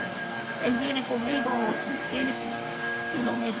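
An elderly woman speaking Spanish in short phrases, over a steady high-pitched hum from a machine.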